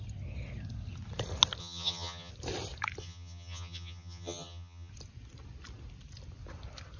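Wet squelching and splashing of hands and a small glass tank in mud and shallow water, with a few sharp clicks and short splashes between about one and a half and five seconds in, over a low steady rumble.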